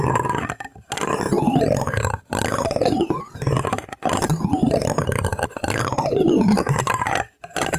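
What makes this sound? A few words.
plastic spoon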